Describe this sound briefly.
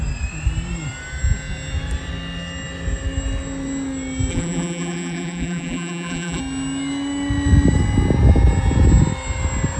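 Electric motor and propeller of an E-flite Maule M-7 1.5 m RC plane humming in flight.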